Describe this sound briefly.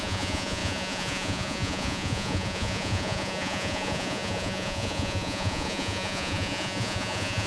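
Double-stack intermodal well cars rolling past: a steady rumble of steel wheels on rail, with faint high wheel squeals gliding in pitch.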